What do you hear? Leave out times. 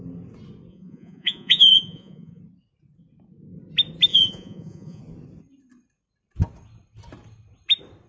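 Ruby-throated bulbul (kutilang emas) calling.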